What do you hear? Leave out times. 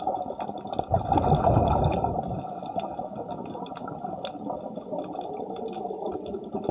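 A scuba diver breathing through a regulator underwater.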